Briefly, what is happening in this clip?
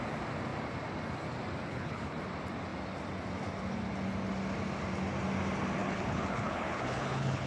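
Steady road traffic: cars and a bus running along a busy multi-lane road, an even rumble with engine hum.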